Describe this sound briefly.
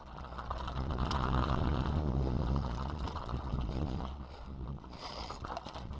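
Downhill mountain bike riding fast over a dirt trail: wind rushing on the microphone over the tyres rolling on dirt, with many short rattles and knocks from the bike over bumps.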